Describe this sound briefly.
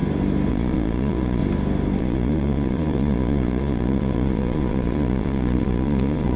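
Jacobsen TurfCat II's diesel engine running steadily under load, driving a 51-inch two-stage front-mount snowblower that is throwing snow.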